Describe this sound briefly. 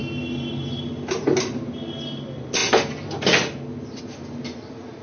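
Hard kitchen items knocking and clattering as they are handled.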